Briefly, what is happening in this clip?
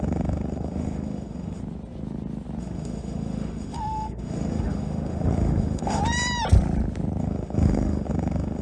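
Domestic cat purring steadily up close, with short meows that come in pairs: a faint brief one.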